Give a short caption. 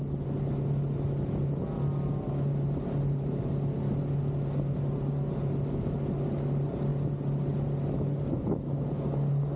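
Outboard motor of an inflatable boat running steadily at speed, a constant low drone, with the rush of wake water and wind over it.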